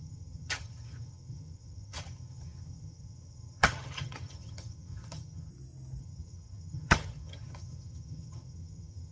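Wood fire crackling: a handful of sharp, irregular pops, the loudest about three and a half and seven seconds in. Under it runs a steady high insect drone and a low rumble.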